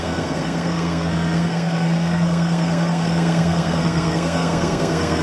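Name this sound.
tractor engine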